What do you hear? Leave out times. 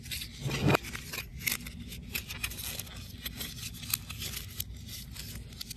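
Small foam-board 3D puzzle pieces being handled and fitted together by hand: scattered small clicks, scrapes and rustles at irregular intervals as tabs are pressed into slots.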